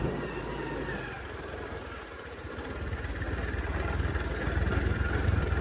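A motor vehicle's engine running. The sound falls away about one and a half to two and a half seconds in, then builds steadily louder again.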